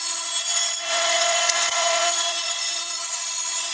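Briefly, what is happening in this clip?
Ridgid table saw running and ripping wood strips, board after board, over a steady motor whine.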